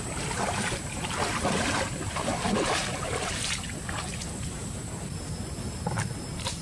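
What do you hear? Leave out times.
Water splashing and sloshing in irregular surges as a person wades through a shallow creek.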